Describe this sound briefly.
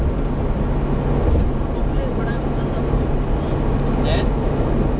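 Steady in-car driving noise: an engine hum with tyre and road noise, heard inside the car's cabin while moving along a highway.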